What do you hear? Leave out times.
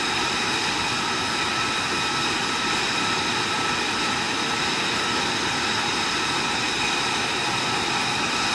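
F-35B's F135 turbofan jet engine running steadily while the aircraft is parked, a high whine over a steady rush of jet noise.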